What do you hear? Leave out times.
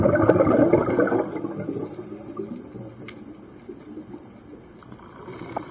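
Scuba regulator exhaust bubbles heard underwater.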